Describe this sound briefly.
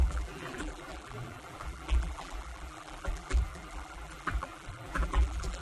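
Typing on a computer keyboard: faint key clicks in short, irregular runs of keystrokes with pauses between them.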